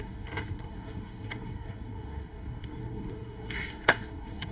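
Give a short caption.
Trading cards being handled on a table: light rustles and small clicks.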